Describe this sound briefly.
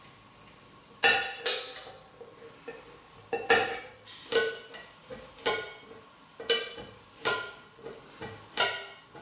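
Hand-held can opener cutting around the lid of a tin can.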